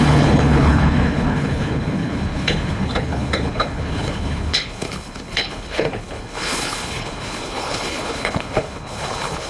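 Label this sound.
engine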